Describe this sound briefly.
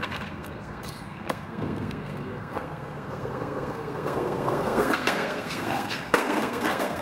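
Skateboard wheels rolling on rough concrete and asphalt, with several sharp clacks of the board striking the ground spread through.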